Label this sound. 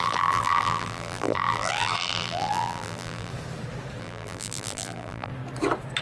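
vocal calls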